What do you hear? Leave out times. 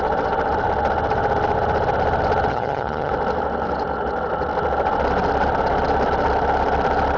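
Motorcycle engine running steadily while riding at road speed, heard through a bike-mounted camera along with road and wind noise.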